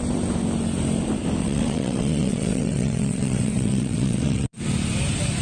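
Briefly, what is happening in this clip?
Many small motor scooter engines running together in a slow-moving convoy, a dense steady drone whose pitch rises and falls as riders throttle up and ease off.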